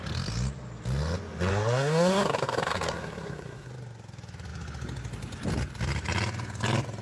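Remapped Land Rover Discovery TD5 five-cylinder turbo-diesel revved from idle: the engine note climbs about half a second in, holds near the top for a second or so, then falls back to idle, followed by a few short blips of the throttle near the end.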